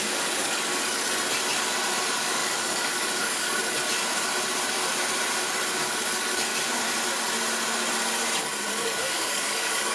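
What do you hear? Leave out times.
Electric motors of a wheeled shooter prototype, geared 5:1, spinning its wheels.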